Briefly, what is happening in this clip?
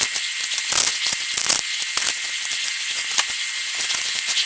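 Scattered light clicks, ticks and rustles at an irregular pace.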